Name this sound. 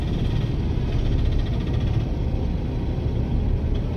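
road traffic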